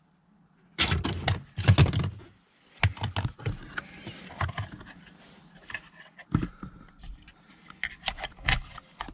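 Plastic clicks, knocks and rustle of a trailer brake controller being unclipped and pulled off its Velcro-backed dash mount, with the loudest cluster about one to two and a half seconds in and scattered smaller clicks after.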